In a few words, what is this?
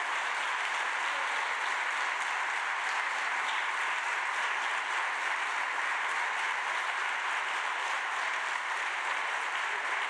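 applause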